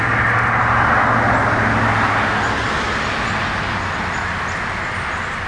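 A car passing on the road, its tyre and engine noise swelling to a peak about a second in and then slowly fading.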